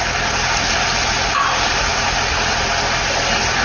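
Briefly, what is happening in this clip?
Mutton mince with onion and garlic sizzling steadily in a frying pan just deglazed with white wine, stirred with a wooden spatula.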